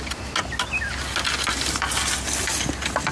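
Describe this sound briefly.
Dry reed stalks being scraped along with a curved knife blade, a string of short scraping strokes.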